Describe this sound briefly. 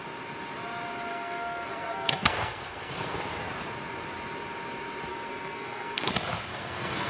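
Aerial firework shells bursting.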